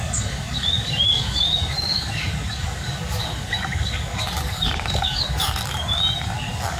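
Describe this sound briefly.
Small birds chirping over and over in the background, short quick chirps over a steady low hum.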